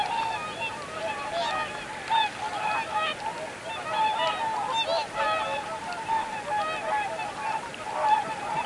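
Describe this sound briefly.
A flock of waterfowl honking: many short, overlapping calls keep up a steady, dense chorus.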